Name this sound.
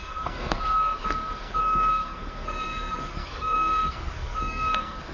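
reversing alarm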